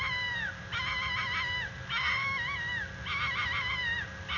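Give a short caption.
Female fox calling its mating call.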